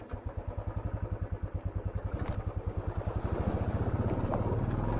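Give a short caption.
Motorcycle engine running under load through a shallow river crossing.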